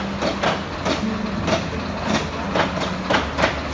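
A rough-terrain crane's engine running steadily, with a string of sharp metallic knocks at uneven intervals, about two or three a second.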